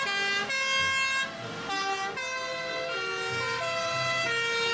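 Sirens of several fire engines in a convoy sounding together. Their held notes switch pitch about every half second and overlap one another.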